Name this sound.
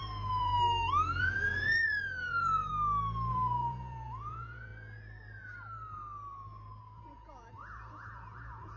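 siren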